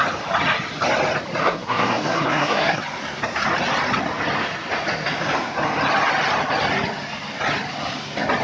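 High-pressure washer jetting water onto a scooter, a hiss that swells and dips as the jet is moved over the wheel and the ground. Under it runs the steady hum of the washer's pump.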